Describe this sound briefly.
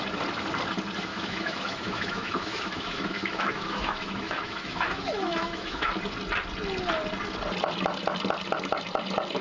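Water running steadily, a continuous rushing sound, with a few short high chirps over it.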